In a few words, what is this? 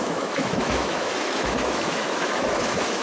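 swimming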